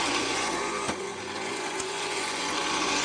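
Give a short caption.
A robot flywheel shooter's motor spinning steadily at about 1100 RPM, a continuous mechanical whir.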